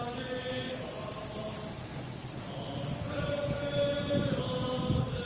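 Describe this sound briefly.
A group of people singing together in long, held notes.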